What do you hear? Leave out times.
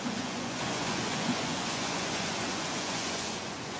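Sea surf.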